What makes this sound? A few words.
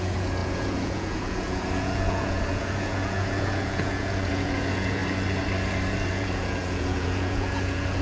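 motor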